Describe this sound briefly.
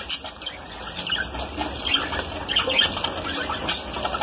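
Budgerigars chattering and chirping, a busy run of short, high chirps that comes in louder clusters and quieter spells.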